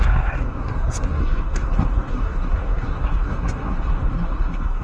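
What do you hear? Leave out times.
Steady low rumble of road and engine noise inside a moving car's cabin, with scattered small clicks.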